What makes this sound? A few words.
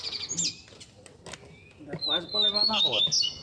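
seedeater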